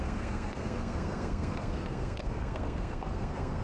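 Wind rumbling on the microphone over city street traffic noise, with a few faint ticks.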